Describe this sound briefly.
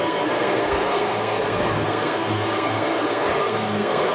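Kirby Legend II upright vacuum running steadily with a high whine as it is pushed over carpet.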